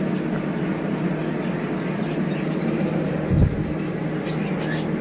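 A steady background hum and hiss, with small aviary birds giving faint, short, high chirps now and then. There is one dull thump about three and a half seconds in.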